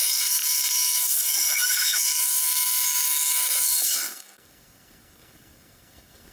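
Vacuum cleaner running, its hose nozzle sucking dust from a graphics card inside an open PC case. It is a loud, steady noise with a brief wavering pitch about one and a half seconds in, and it stops about four seconds in.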